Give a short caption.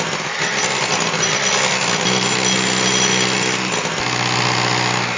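Electric mixer running steadily, its beaters whipping egg whites into a stiff foam in a glass bowl, with scattered clicks and rattles.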